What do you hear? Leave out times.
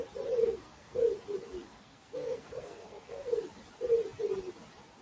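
A pigeon cooing faintly: three phrases of low, slightly falling coos, the last phrase shorter.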